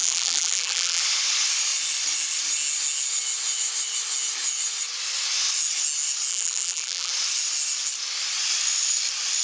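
Angle grinder grinding down steel flanges on a trailer ball coupler: a steady, loud hissing grind over a motor whine that wavers slightly up and down in pitch.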